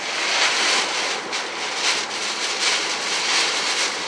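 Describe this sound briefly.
Heavy rain pelting a moving car's windshield and roof, mixed with tyre spray on the wet road, heard from inside the cabin: a steady rushing hiss that swells and eases with the gusts.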